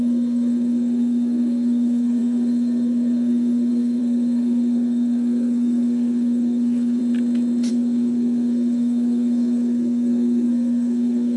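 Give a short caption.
A steady electrical hum: one low, unchanging tone with faint hiss.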